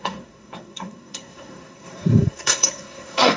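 Metal hand tools and hardware being handled: a few faint clicks, a dull thump about two seconds in, then several sharp metallic clinks and clanks, the last one ringing briefly.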